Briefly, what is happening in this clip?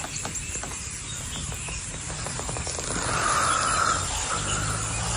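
Rural outdoor ambience: insects droning steadily at a high pitch.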